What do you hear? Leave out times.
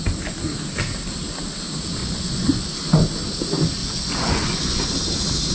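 Steady high-pitched chorus of insects in the woods, with a few soft knocks.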